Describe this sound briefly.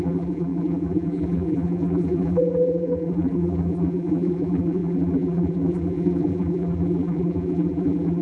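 Steady in-flight cabin noise of a Boeing 737-800 airliner: a continuous low rush of engine and airflow.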